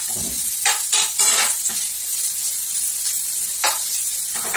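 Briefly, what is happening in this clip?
Sliced onions sizzling in oil in a non-stick frying pan, being fried to brown, while a metal spoon stirs them with frequent sharp clicks and scrapes against the pan.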